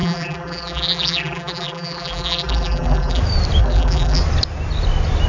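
Small birds chirping over a low, distant jet rumble that swells about halfway through: the JF-17 Thunder fighter's single turbofan engine on landing approach. One sharp click about four and a half seconds in.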